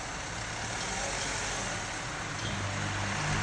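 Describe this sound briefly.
Town-centre road traffic.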